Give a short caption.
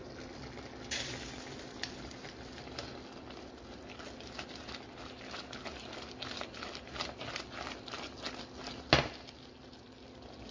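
Peach slices simmering in their syrup in a stainless steel pot, bubbling with many small pops.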